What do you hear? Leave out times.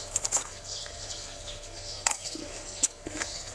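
Spoon scraping and crunching through thick powdery freezer frost, a dense, unbroken crackle of breaking ice crystals, over a faint steady hum.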